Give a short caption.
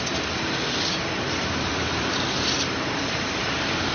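CNC metal-spinning machine forming a stainless steel (SUS 304) workpiece: the spinning part and forming roller give a steady loud running noise with a strong high hiss, broken by occasional sharp ticks.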